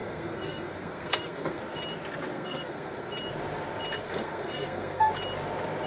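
Vehicle turn-signal indicator beeping a short high tone at an even rate, roughly twice a second, as the vehicle turns right. Steady engine and road noise runs underneath, with a single sharp click about a second in.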